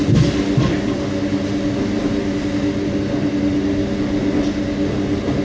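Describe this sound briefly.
Ipso WE165 commercial washer running its wash.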